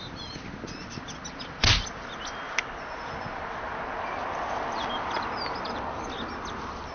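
Small birds chirping in the background, with one sharp, loud thump about one and a half seconds in and a lighter click a moment later.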